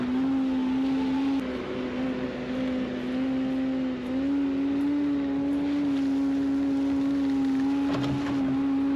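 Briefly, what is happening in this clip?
Compact track loader's diesel engine running hard with a steady drone.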